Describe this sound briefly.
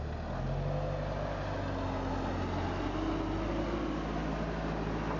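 Bobcat skid-steer loader's diesel engine running steadily.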